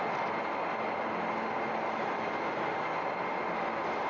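Railway turntable turning with a steam locomotive on its deck: a steady mechanical rumble with a faint, steady high whine.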